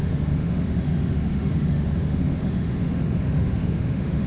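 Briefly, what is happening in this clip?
A steady low rumbling drone, even in level throughout, with no separate knocks or other events.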